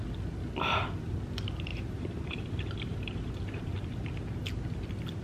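Close-miked chewing of soft, creamy macaroni and cheese, with wet mouth clicks and lip smacks scattered through it.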